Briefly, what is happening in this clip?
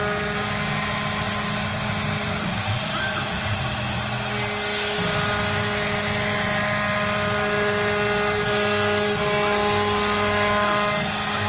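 Three-spindle CNC router carving a wooden door panel: the machine runs steadily, a set of steady whining tones over the noise of cutting.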